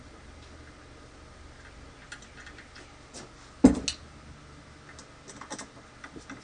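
Small metal parts of a drill press motor bracket being handled and fitted by hand: light scattered clicks and taps, with one sharp knock about three and a half seconds in and a few quick clicks near the end as a screwdriver goes to a screw.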